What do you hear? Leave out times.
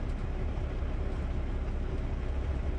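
Semi-truck engine and road noise heard from inside the cab while driving.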